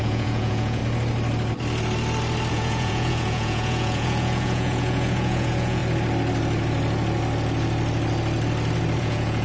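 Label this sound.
tractor engine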